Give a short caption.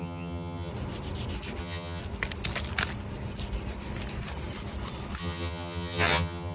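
A knife scraping and carving into a set plaster casting block.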